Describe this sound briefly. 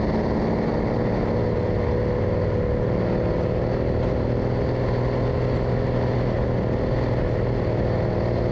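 MAN LE280B 4x4 truck's diesel engine running while the truck drives along.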